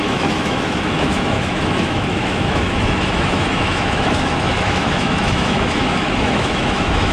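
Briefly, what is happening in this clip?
New Holland 570 small square baler and its Case IH Maxxum 5140 tractor at work baling hay, heard from the hay wagon hitched behind them. There is a steady, loud mechanical clatter of the machinery and the wagon's steel rack.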